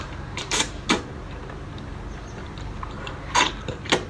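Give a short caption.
Close-up eating sounds of a woman sucking in and chewing cooked octopus tentacles.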